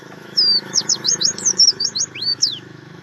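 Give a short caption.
A white-eye (pleci, the buxtoni form) singing: bursts of quick, high, falling chirps in rapid runs, with a few short held whistle notes between them.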